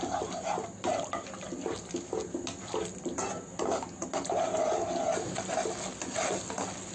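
A nylon spatula stirring and scraping a thin sauce around a nonstick wok: a busy run of wet scrapes, sloshes and small clicks against the pan. The sound cuts out briefly near the end.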